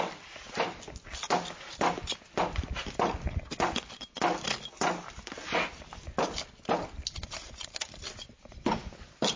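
Hammers, screwdrivers and putty knives knocking and chipping caked mud off a planter's metal row units: an irregular run of sharp knocks and clinks, two or three a second.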